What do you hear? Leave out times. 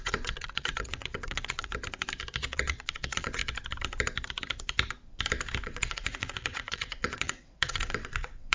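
Fast, continuous typing on a Mechmini2 mechanical keyboard with lubed vintage Cherry MX Black linear switches, Sprit 63.5 g springs and a 1.5 mm brass plate. The keystrokes form a dense stream of clicks, broken by a few short pauses.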